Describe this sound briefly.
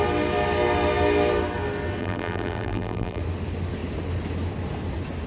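K5LA five-chime air horn on the lead FP40H-2 locomotive sounding three long blasts.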